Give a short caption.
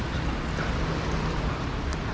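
Wind buffeting the microphone outdoors: a steady low rumble with a hiss over it.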